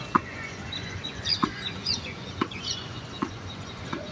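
Tennis ball bounced on a hard court before a serve: about six short knocks, roughly a second apart. Birds chirp in the background.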